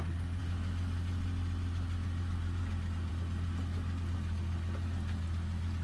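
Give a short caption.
Outboard motor of a small aluminium runabout idling steadily, a constant low hum that holds the boat while it waits to come alongside another.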